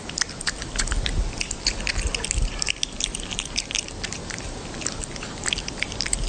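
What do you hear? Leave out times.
Cat chewing and biting a piece of raw salmon: a run of quick, wet mouth clicks and smacks, close to the microphone.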